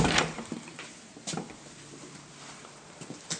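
Interior door being opened: a loud burst of noise at the start, then a few sharp clicks about one and a half seconds in and again near the end.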